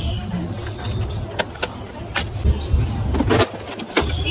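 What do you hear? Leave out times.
Handling noises of a plastic RC toy car and its remote: scattered clicks, knocks and rustles as they are lifted, turned over and set down on a hard floor.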